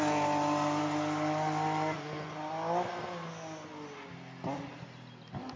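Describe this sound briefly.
Hill-climb race car engines at full throttle, each growing louder as it approaches, with pitch jumps at the gear changes.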